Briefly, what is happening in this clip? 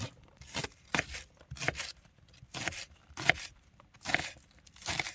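Kitchen knife chopping green onions on a wooden cutting board.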